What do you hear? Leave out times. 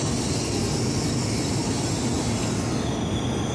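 Tōkaidō Shinkansen train running on the rails.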